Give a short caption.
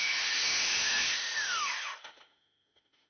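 DeWalt DCS578 60-volt Flexvolt brushless 7-1/4-inch circular saw running and cutting MDF, its motor whine steady.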